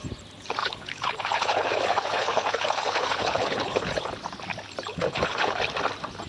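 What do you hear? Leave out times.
Water splashing and sloshing in a plastic basin of soapy water as a toy is swished through it by hand.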